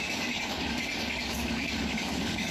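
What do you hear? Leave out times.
Express passenger train running through at speed. The locomotive's horn gives a long blast.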